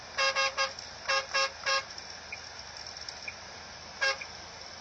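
Vehicle horn sounded in short toots: three quick ones, three more, then a single toot a couple of seconds later, over the steady road noise of a vehicle cruising on a highway.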